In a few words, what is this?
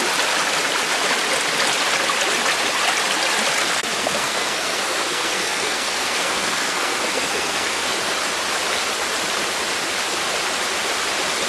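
stream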